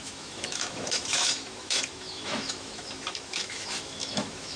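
Scattered sharp clicks and clinks of chopsticks and dishes as people eat a meal, irregular, with a few louder knocks about a second in and one near the end.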